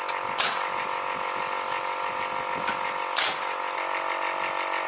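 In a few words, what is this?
nail gun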